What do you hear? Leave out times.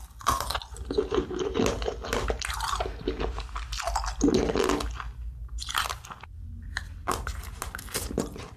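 Biting and chewing of a frozen Nik-L-Nip wax-bottle candy: a run of sharp crunches and crackles as the frozen bottle is bitten and chewed.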